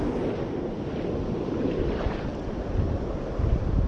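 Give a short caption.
Ocean surf breaking and washing through the shallows in repeated surges, with strong wind buffeting the microphone.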